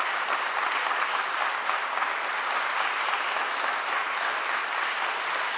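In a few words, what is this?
applause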